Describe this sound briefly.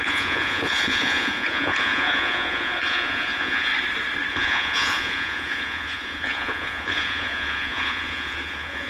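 Ice hockey practice sounds.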